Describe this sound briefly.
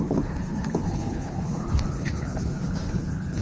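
A faint, distant siren wailing slowly.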